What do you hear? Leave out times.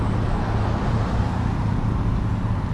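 Steady low rumble of road traffic crossing the bridge overhead.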